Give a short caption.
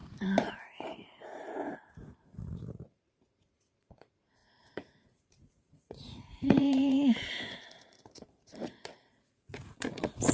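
A wooden stick scraping and pushing loose substrate in a plastic enclosure, with many small clicks and crunches.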